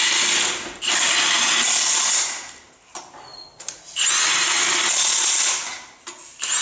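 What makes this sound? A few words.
impact wrench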